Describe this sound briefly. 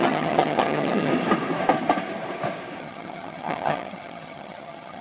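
Steam-hauled passenger train passing close by.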